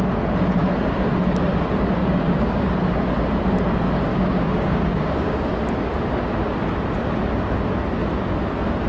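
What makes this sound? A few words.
freight train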